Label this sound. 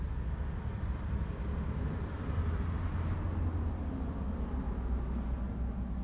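engine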